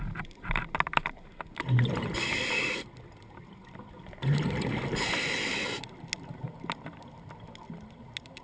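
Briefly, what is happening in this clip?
Scuba diver breathing through a regulator underwater: a sharp hiss on each inhale.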